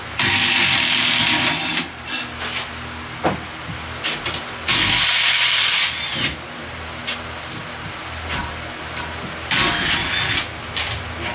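Handheld power tool run in three short bursts of about a second each while fastening parts on an engine block on a stand, with light metallic clicks of tools between the bursts.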